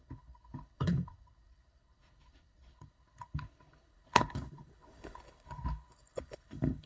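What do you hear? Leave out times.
Scattered clicks and knocks of hands handling a plastic foot pedal switch and its wires.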